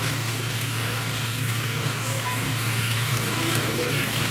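Water running and trickling steadily in a rocky stream and pool, with a low steady hum underneath.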